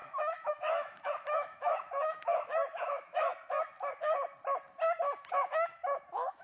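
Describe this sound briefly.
A pack of beagles baying as they trail a rabbit's scent.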